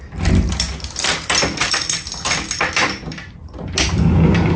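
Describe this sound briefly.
A bunch of keys rattling and clicking in a door lock as it is turned.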